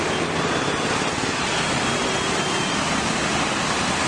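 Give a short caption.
Busy road traffic: motorcycles, cars and trucks running past, with several short horn toots.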